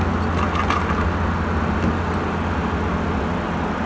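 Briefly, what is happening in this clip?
Steady low background hum.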